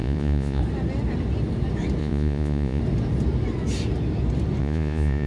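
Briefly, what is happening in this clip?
Steady cabin noise of an Embraer 190 airliner on approach: a loud, even low roar from its two GE CF34 turbofan engines and the airflow, heard from inside the cabin.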